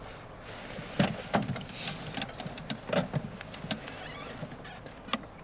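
Saab 99 GL that will not start: irregular clicks and knocks with a faint motor whirr. The men put it down to a current leak to ground somewhere or a flat battery.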